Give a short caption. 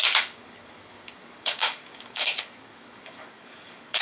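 Sig Sauer 1911 Scorpion pistol being racked by hand on an empty Wilson Combat 47D magazine.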